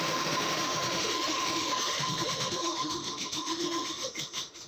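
A domestic straight-stitch sewing machine running, stitching a blouse seam, then slowing and dying away over the last couple of seconds. A sharp click comes right at the end.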